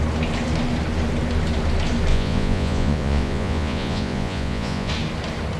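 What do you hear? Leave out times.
Steady rain-like noise with a low rumble underneath and scattered small ticks like drops. It runs evenly without a break.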